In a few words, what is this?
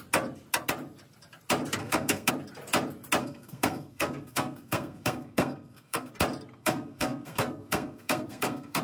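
hammer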